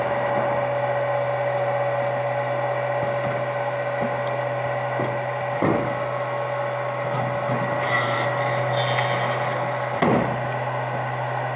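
Automated gantry machine with a pneumatic gripper running with a steady hum and a held whine. Two sharp clacks, about five and a half and nine and a half seconds in, and a short hiss of air between them.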